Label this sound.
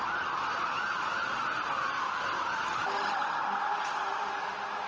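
siren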